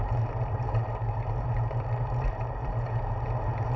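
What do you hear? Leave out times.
Steady low rumble of a bicycle riding along a paved path, heard through a handlebar-mounted GoPro Hero 4: wind on the camera and vibration from the tyres and the path shaking the mount.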